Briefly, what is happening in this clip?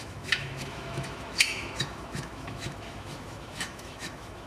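Hand work on a car's front brake caliper: small metallic clicks, taps and scraping.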